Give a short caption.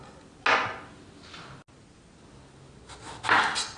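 Kitchen utensils and dishes being handled: faint scattered taps and clinks.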